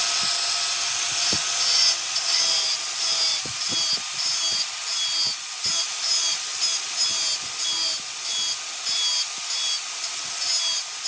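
Angle grinder with an abrasive disc grinding a steel keris blade, starting suddenly with a steady whine and hiss, then pulsing in short repeated passes about twice a second.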